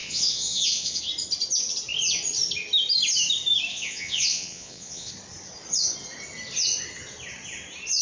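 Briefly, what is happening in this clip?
Several small songbirds singing in a morning chorus: quick, high chirps and trills overlapping.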